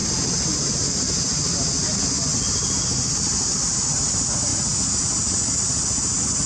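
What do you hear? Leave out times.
Steady, high-pitched chorus of insects, one continuous drone that doesn't break or change.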